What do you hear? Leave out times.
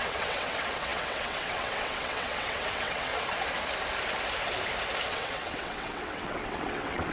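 Running water: a small waterfall and a shallow stream splashing over rocks.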